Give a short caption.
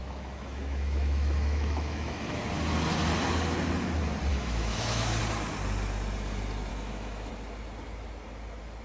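Transport for Wales Class 197 diesel multiple unit on the move: a low, pulsing engine rumble with wheel and rail noise.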